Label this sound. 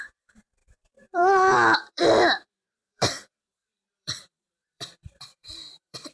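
child's voice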